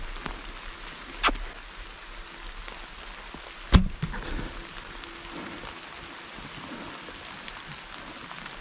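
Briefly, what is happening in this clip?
Rain falling steadily on leaf litter.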